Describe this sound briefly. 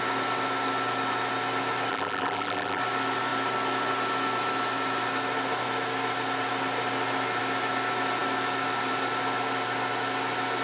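Metal lathe running steadily while a lathe tool takes a turning cut along steel bar stock, throwing a curling chip. A steady machine whine with several held tones over the hiss of the cut.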